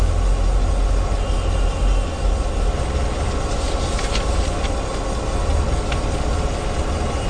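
Diesel engine of a bus idling, heard inside the passenger cabin as a steady low rumble, with a faint high whine on and off and a few light clicks.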